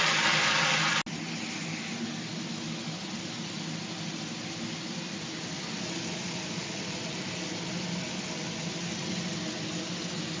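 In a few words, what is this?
ventilation fan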